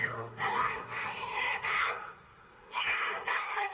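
A person's voice making drawn-out wordless calls that swoop up and down in pitch, with a short pause about halfway through.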